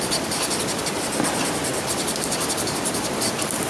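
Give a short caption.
A pencil-like colouring tool rubbing back and forth on paper in quick, short strokes: a faint, continuous scratching.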